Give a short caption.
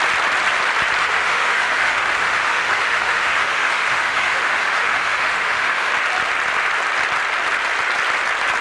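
Audience applauding steadily at a curtain call after a dance performance.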